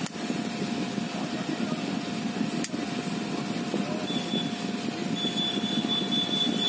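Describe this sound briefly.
Steady low rumble of a running engine, with a faint steady hum.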